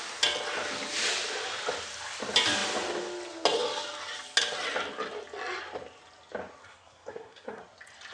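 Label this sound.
stirring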